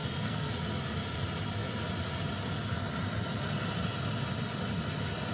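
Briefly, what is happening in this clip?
Gas brazing torch burning steadily while it heats a copper refrigeration pipe joint at the filter drier to red heat.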